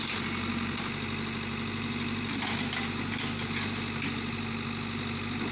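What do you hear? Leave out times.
Ford backhoe's diesel engine running at a steady pitch while its bucket digs out a stump.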